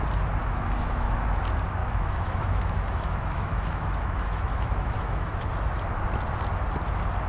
Centenary Park, Calgary, AB, Canada - Owls
This is my Village
Tomas Jonsson